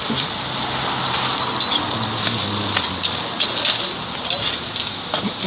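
Parathas frying in oil on a large flat iron griddle (tawa): a steady soft sizzle, with scattered sharp clinks of a metal spatula and tongs on the pan as the breads are lifted and turned.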